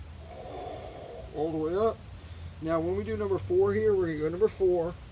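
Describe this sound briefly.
A man grunting and groaning with effort as he pushes through a set of ring dips: about eight separate strained vocal sounds, some short, some drawn out with a falling or wavering pitch.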